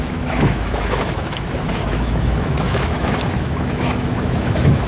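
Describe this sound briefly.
Boat moving on the water: rushing, lapping water and wind buffeting the microphone, over a steady low hum.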